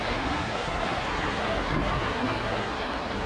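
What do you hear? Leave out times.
Mediterranean surf washing onto a sand beach in a steady rush.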